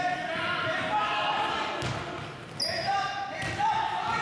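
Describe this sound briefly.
A basketball bouncing on a hardwood gym floor during play, with voices shouting across the court, all echoing in a large gym.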